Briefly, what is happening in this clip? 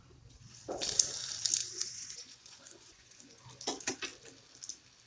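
Battered capsicum rings deep-frying in hot oil.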